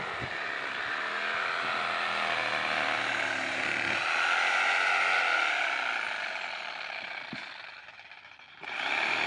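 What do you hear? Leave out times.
Handheld electric saw cutting through the dry frond bases of a date palm, its motor running in three long spells with short breaks between them.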